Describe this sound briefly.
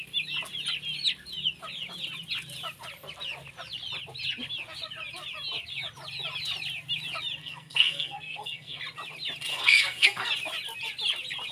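A flock of native chickens clucking and calling, with a constant high chatter of many small calls and louder single calls scattered through.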